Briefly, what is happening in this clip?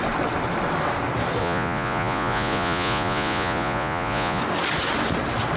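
Dry leaves and grass rustling and crackling.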